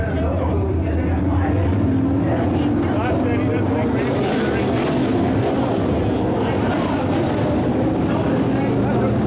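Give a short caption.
Several IMCA Modified race cars' V8 engines running together in a steady drone, with people talking in the background.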